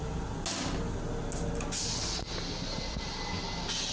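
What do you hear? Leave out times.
M7 railcar restroom toilet flushing.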